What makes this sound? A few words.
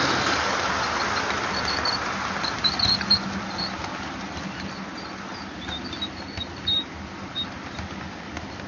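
model train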